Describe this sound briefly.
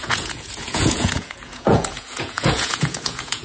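Plastic shrink wrap crinkling as it is pulled off a trading-card blaster box.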